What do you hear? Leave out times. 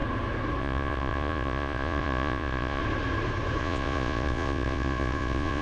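Canadian Pacific freight locomotive approaching with its horn sounding steadily on two tones over a low engine and rail rumble, all growing louder as it nears.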